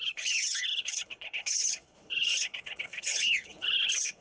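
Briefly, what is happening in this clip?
Baby lineolated parakeet begging.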